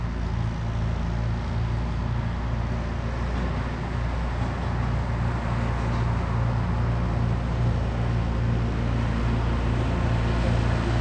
Tractor mowing the fields
A tractor is passing by the microphone multiple times mowing a big field.
Recorded in a farmhouse in Gasel, Switzerland.
countryside, pasture, rural, grazing, agriculture, soundscape, ambient, field, ambiance, ambience, tractor, estate, farmland, recording, atmosphere, farming-land, farming, meadow-land, meadow, landscape, country, agricultural, fieldrecording, meadowland, land, field-recording